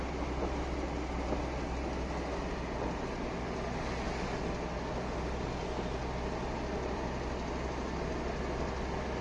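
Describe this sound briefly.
Steady road and engine noise of a car driving at speed on a highway, heard inside the cabin: an even rumble with a constant low drone.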